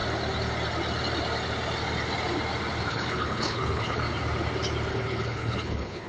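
An engine idling steadily with a low, even drone, which drops away about six seconds in.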